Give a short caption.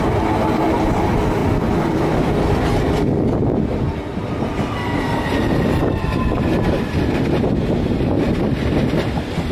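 Electrostar electric multiple unit on the move: a whine of several tones over a rumble.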